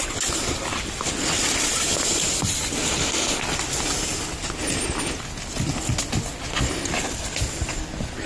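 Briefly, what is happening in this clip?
Donkey hooves and footsteps on a dirt trail.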